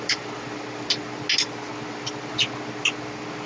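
Eating sounds: irregular small clicks and smacks of chewing, about a dozen in all, the loudest a little under one and a half seconds in and near the end, over a faint steady hum.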